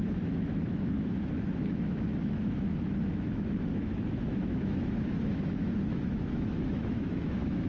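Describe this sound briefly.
Heavy, steady wind buffeting on a motorcycle-mounted action camera's microphone at highway speed, with the motorcycle engine's low drone underneath.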